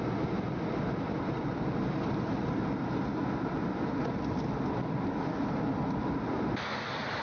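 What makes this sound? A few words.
fire engine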